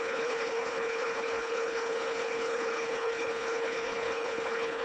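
Metal lathe running steadily with a constant hum while a boring bar takes a spring pass through the bore of a gear blank: a light finishing pass at the same dial setting, taking out what the bar's flex left behind.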